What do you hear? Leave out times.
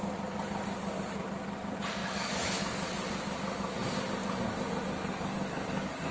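Custom Pontiac Fiero's engine idling steadily, a constant even hum.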